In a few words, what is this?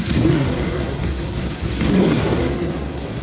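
motorcycle engine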